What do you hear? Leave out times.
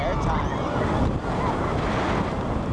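Heavy wind buffeting the microphone of a rider on a Bolliger & Mabillard steel flying roller coaster (Manta) as the train runs through its course at speed.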